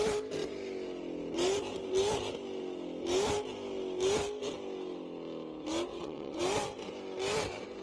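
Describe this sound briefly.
A car engine being revved in quick, sharp blips, about a dozen of them, each one falling back in pitch before the next.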